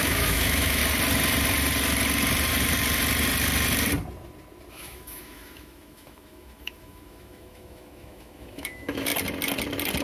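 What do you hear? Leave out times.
Juki DDL-8700 industrial single-needle lockstitch sewing machine stitching fabric.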